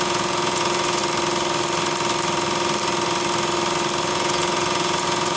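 Steady mechanical hum: a constant low tone with a higher one above it over a faint even hiss, with no chuff or whistle of a steam locomotive. It is the running noise of the film transfer, not sound from the scene.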